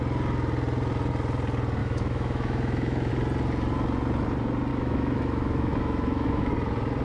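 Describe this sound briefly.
Engine of an off-road trail vehicle running steadily at an even speed.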